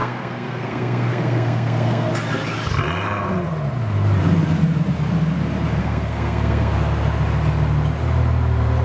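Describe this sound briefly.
Ferrari F12berlinetta's 6.3-litre V12 idling fast just after start-up.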